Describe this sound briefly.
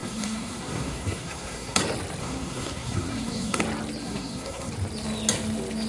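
A frying pan of chicken liver, pork and chayote simmering in its sauce on a gas stove, bubbling steadily, with a few sharp clicks of a metal spoon against the pan.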